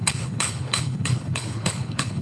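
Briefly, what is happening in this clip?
Tent pegs being hammered into the ground.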